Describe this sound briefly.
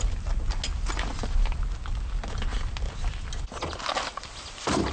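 Scattered light clicks and rattles of small hard objects being handled.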